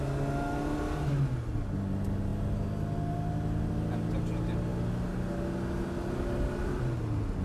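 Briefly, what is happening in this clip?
Opel 1204 (Kadett C) four-cylinder engine heard from inside the cabin.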